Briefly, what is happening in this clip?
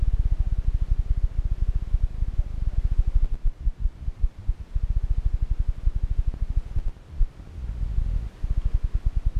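Wind buffeting the camera's microphone.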